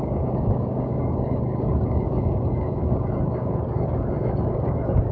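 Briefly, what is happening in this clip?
A vehicle's engine running steadily on the move, with road and wind noise.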